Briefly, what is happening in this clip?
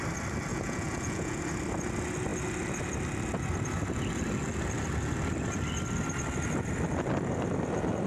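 Motorcycle on the move, heard from the pillion seat: the engine running steadily under a loud, constant rush of road and air noise.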